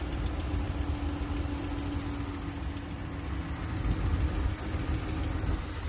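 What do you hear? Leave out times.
Ram 1500's Hemi V8 idling soon after a cold start, with the light 'Hemi tick' of the valve lifters still there faintly after an oil-stabilizer treatment.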